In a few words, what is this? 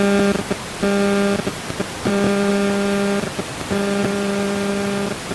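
electrical hum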